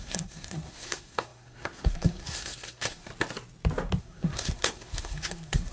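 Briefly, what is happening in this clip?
Foil trading-card pack wrappers and the cardboard box being handled, with irregular sharp crinkles and crackles and soft thuds as things are set down on the mat.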